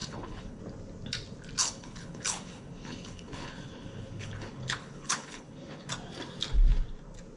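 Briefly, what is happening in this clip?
Close-up chewing of tortilla chips with a taco salad topping: repeated sharp crunches and wet mouth clicks.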